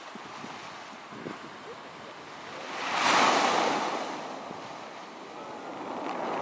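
Ocean surf breaking onto a pebbly, rocky shore: a steady wash of waves that surges to a peak about three seconds in and builds again near the end.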